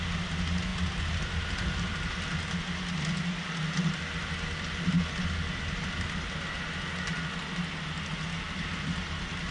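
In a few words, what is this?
model train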